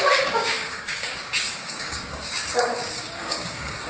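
Great Dane puppy whimpering in short, high cries, once at the start and again near three seconds in, over scuffling and rustling on the floor.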